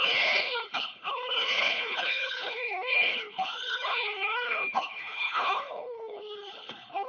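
Newborn baby crying, a string of short wails with brief breaks between them.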